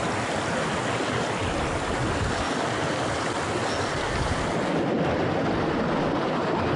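Shallow stream rushing over stones and white water spilling into a pool: a steady wash of water noise.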